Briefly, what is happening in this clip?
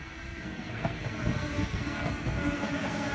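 Sydney Trains M set (Millennium) electric train rolling into the platform alongside: a rumble and clatter of wheels on rail under a steady electric motor whine that sinks slightly in pitch as it slows.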